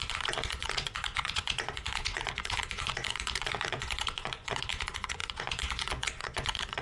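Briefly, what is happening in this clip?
Steady fast typing on a Freebird60 mechanical keyboard with Gateron Milky Yellow CAP V2 linear switches on a brass plate without plate foam, under mStone Cherry-profile keycaps.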